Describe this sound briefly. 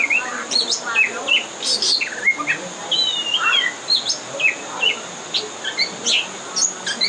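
Black-and-white songbird, the tinjau hitam, calling in a busy jumble of short chirps, whistles and clicks, several notes sliding up or down in pitch, with brief gaps between bursts.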